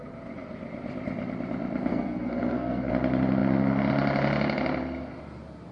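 Diesel railcar engine working hard as the railcar pulls away, its note rising slightly as it builds, loudest about three and a half to four and a half seconds in, then dropping off quickly and fading as it recedes.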